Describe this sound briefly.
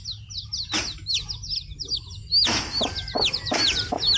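Chicken peeping.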